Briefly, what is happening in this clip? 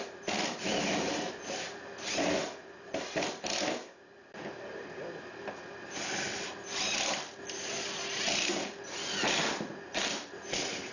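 Cordless drill-driver running in short bursts, its motor whine starting and stopping over and over as it drives screws.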